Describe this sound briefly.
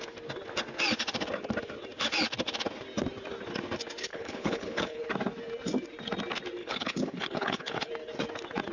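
Workshop assembly noises: irregular clicks, knocks and clatter of plywood panels and hardware being handled, with short runs of a cordless drill driving screws, over a steady faint hum.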